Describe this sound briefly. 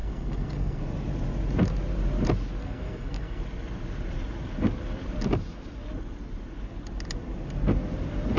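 Car windshield wipers running, heard from inside the car.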